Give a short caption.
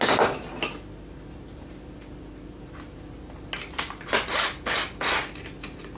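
Festool TI 15 cordless drill boring into a timber post with a long auger bit.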